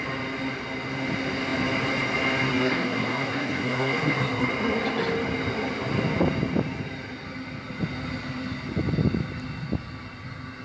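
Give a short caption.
Empty coal hopper wagons rolling past on steel wheels.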